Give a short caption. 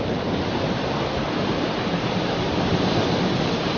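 Steady wash of sea waves, mixed with wind noise on the microphone, rising a little and easing back without a break.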